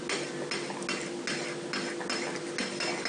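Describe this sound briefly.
A domestic cat licking the face of a wall clock.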